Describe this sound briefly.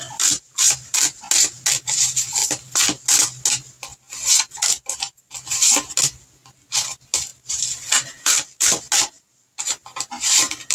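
A deck of tarot cards being shuffled by hand: a quick, irregular run of crisp card clicks and slaps as the two halves are worked through each other.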